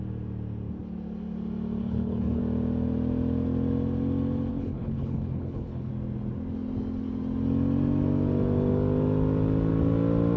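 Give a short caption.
Aprilia Tuono 660's parallel-twin engine running under way.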